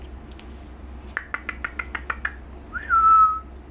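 A quick run of about eight sharp clicks, then a person whistling one short note that rises, dips and holds steady for about half a second, the loudest sound here.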